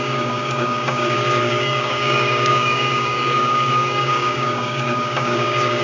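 A steady mechanical hum, like a small electric motor running, with a constant whine over it and a few faint clicks.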